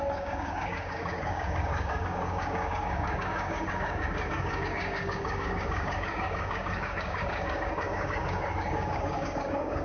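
Tractor-driven wheat thresher running steadily under load, threshing wheat with the tractor's engine running beneath it: a continuous dense machine din with no letup.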